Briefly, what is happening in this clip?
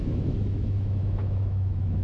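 Motorcycle engine heard from the bike itself, its note climbing slowly as it pulls and dropping back lower several times, over a steady low rumble.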